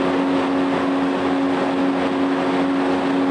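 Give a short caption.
Amphibious craft engine running at a steady pitch.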